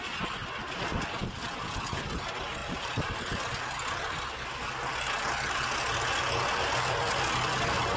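Modified John Deere 1032 walk-behind snowblower with a 16 hp engine, running under load as it cuts through deep snow, together with the hiss of the snow it throws. It starts faint and grows steadily louder over the second half as it comes closer.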